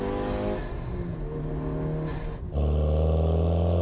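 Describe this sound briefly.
Mitsubishi Lancer Evolution VIII GSR's turbocharged 2.0-litre four-cylinder, rated at 380 hp, heard from inside the cabin as it accelerates hard. The revs climb and drop again and again at each gear change.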